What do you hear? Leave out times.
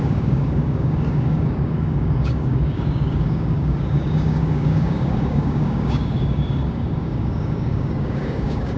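Steady engine and road hum heard inside a Tata car's cabin in slow city traffic.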